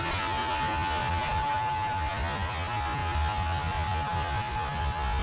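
Steady high-pitched whine of a 3D-printed F4D Skyray model jet's 50 mm electric ducted fan as it flies away after a hand launch, the pitch dropping slightly about two and a half seconds in. Wind rumbles on the microphone underneath.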